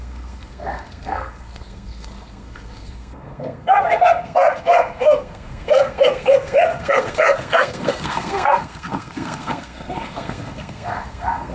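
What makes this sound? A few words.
dog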